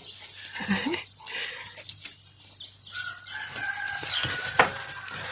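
A rooster crowing once, a long held call from about three to four and a half seconds in, over short rustles and clicks. A single sharp knock near the end of the crow is the loudest sound.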